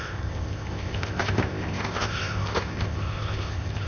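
Outdoor wind buffeting the camera microphone as a steady low rumble, with faint crunches of footsteps on loose stones and gravel.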